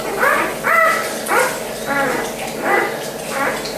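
A newborn puppy crying just after birth: a run of about seven short, high, squeaky cries, one every half second or so, growing fainter toward the end.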